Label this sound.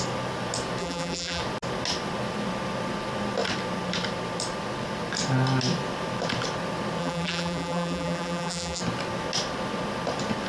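computer mouse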